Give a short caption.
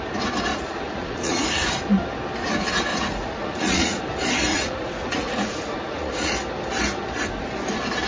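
Stiff-bristled splatter brush scraping across cardstock in short, irregular strokes, a faint dry scratching as the wet bristles drag ink into wood-grain streaks.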